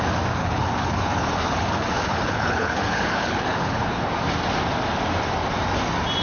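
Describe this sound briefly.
Steady low rumble of street traffic.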